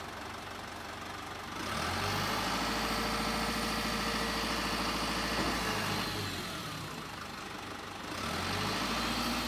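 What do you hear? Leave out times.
Hino Dutro's 4.0-litre N04C turbo diesel running to drive the Tadano ZR264 truck crane's hydraulics as the boom is retracted and raised.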